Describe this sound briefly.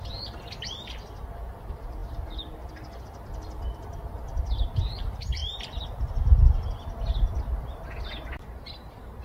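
Small songbirds chirping, with many short, quick calls throughout.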